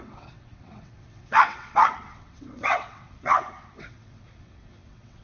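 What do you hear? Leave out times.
Small dog barking up at a squirrel in a tree: one soft bark.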